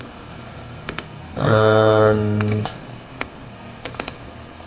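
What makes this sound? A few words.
computer mouse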